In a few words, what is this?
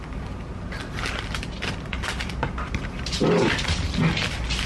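dog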